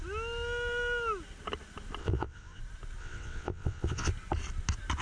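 A voice gives one long, drawn-out call of about a second near the start. Then comes a run of sharp splashes and knocks from feet wading through shallow river water.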